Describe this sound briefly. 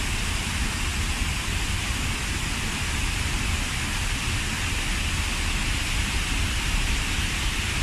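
Artificial waterfall: water pouring off a rockwork ledge in many thin streams and splashing down, a steady, even rush of falling water.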